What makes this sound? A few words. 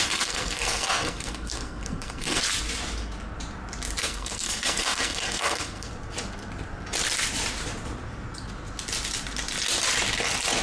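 foil wrapper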